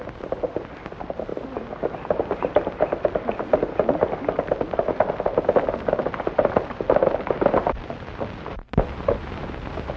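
Hoofbeats of several horses galloping, a rapid irregular clatter that grows louder as the riders approach. It breaks off with a brief dropout near the end, and a few quieter hoof knocks follow.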